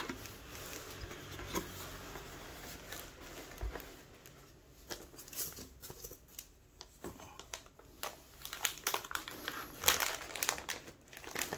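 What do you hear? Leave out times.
Packaging being unwrapped and handled in an unboxing.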